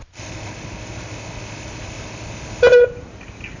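Steady hiss and low hum on a telephone line, with one short, loud, steady-pitched tone about three seconds in.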